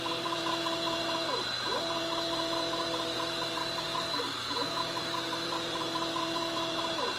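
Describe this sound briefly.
Creality Falcon 2 laser engraver's motors whining faintly as the head scans along while engraving.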